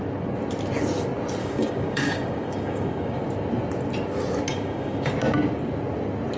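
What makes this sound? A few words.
spoon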